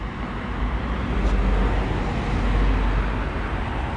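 Harley-Davidson Sportster SuperLow 883's air-cooled V-twin running through its stock exhaust on the move, with a steady rush of wind and road noise. It gets a little louder over the first three seconds, then eases off slightly.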